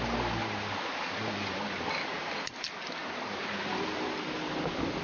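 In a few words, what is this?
ambient noise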